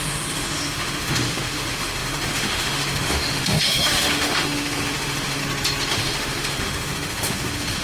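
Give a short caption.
Side-loading recycling truck's diesel engine running at the kerb.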